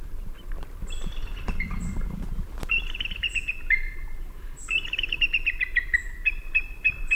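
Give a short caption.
Songbirds chirping and trilling.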